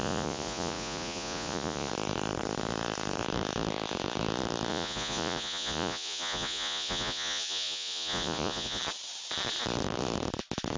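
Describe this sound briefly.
High-voltage arc from a 1000 kV inverter module discharging across an LED lamp's circuit board: a loud, harsh electrical buzzing crackle.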